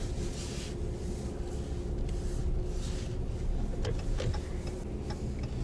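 Low, steady running of a 2019 Ram 2500's Cummins 6.7-litre inline-six turbo-diesel while it tows a gooseneck trailer. Two sharp clicks come about four seconds in, a third of a second apart.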